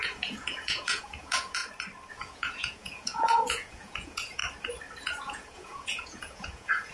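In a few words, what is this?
baby mouthing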